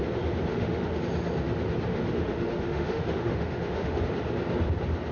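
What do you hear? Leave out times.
R211 subway car running at speed through the tunnel, heard from inside the car: a steady, loud rumble of wheels on rails and traction motors.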